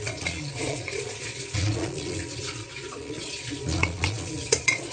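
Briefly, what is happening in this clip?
Metal ladle scraping and clinking against an aluminium pressure cooker and a steel plate as curry is served out, with several sharp clinks.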